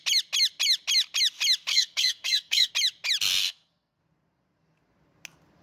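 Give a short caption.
Indian ringneck parakeets screeching.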